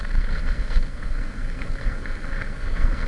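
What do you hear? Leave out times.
Mountain bike rolling fast downhill on a gravel track: a steady rumble of tyres on gravel and wind on the microphone, with several sharp knocks and rattles as the bike jolts over bumps.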